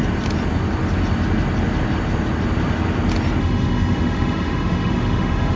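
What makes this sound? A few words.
train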